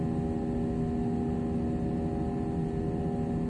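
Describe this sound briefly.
Jet airliner's turbofan engines heard inside the passenger cabin while climbing: a loud steady drone with several held tones over a rushing hiss.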